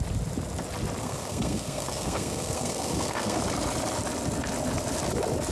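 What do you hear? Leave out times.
Longboard wheels rolling over asphalt in a steady rumble, with wind on the microphone and a few sharp clicks.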